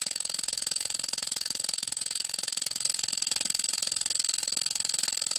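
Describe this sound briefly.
A steady, loud hiss with high whining tones that does not change.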